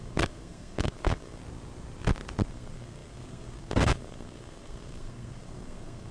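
Steady static hiss from an analog FPV video link's receiver audio, broken by about half a dozen sharp crackling pops. The loudest and longest pop comes about three and a half seconds in.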